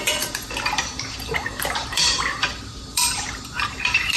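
Scattered light clicks and taps of kitchen containers being handled while warm milk and a packet of yeast go into a bread machine pan for dough.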